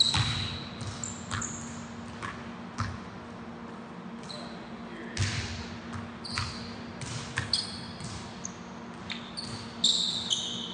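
Basketball bouncing on a hardwood gym floor at an irregular pace, each bounce echoing in the large hall, mixed with short high sneaker squeaks. A steady low hum runs underneath.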